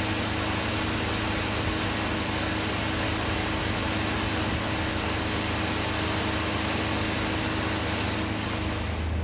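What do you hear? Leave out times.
Loud, steady mechanical background noise of the car park: a low hum under a constant rushing drone, with thin high whining tones. Its character shifts abruptly several times.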